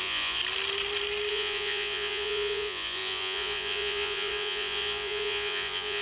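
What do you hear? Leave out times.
Electric blade spice grinder running, grinding toasted cashews and water into a paste. Its motor whines steadily and dips briefly in pitch a few times.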